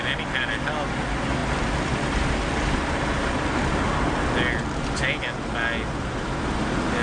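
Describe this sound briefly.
Steady road and engine noise of a moving vehicle, heard from inside its cabin. A few short, higher-pitched sounds come and go over it now and then.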